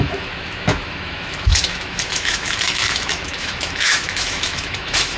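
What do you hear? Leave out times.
A foil trading-card pack being torn open and handled: irregular crinkling and tearing of the wrapper.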